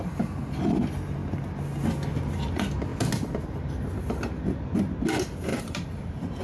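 Aluminium camping pots from a nested Quechua cook set knocking and clinking as they are handled and pulled apart: a few separate sharp knocks, the loudest about four and a half seconds in, over a low steady hum.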